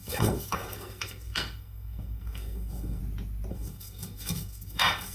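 A few light metallic clinks and knocks, the loudest about four and a half seconds in, from hands handling a piston and parts on the stripped top end of a Triumph Trident T150V engine. A low rumble runs for a second or so in the middle.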